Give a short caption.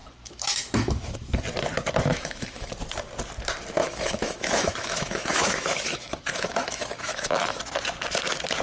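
A Panini Prizm Premier League soccer card mega box being torn open.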